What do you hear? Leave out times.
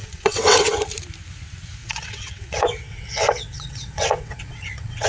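A cleaver chopping on a wooden cutting board.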